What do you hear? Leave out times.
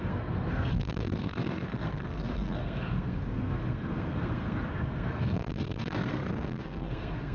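Missiles launching from a warship.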